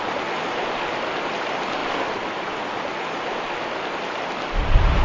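Shallow, rocky trout stream rushing steadily around a wading angler's legs. Near the end a louder low rumble of wind on the microphone cuts in abruptly.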